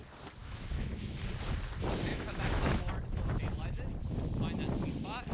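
Wind rushing over the camera microphone of a paraglider in flight, loud and gusting unevenly as the wing is deliberately stalled and spun.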